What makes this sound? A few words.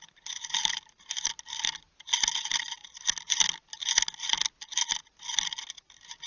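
camera housing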